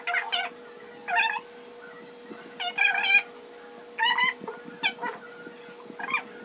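A cat meowing, a string of short, high calls about once a second.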